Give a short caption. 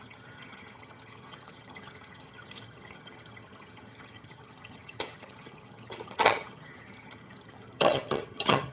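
Chicken curry bubbling steadily as it simmers in a pot.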